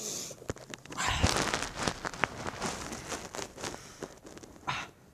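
Rustling of fabric and bedding with many small knocks and clicks: handling noise as the phone is moved about against clothes and blanket.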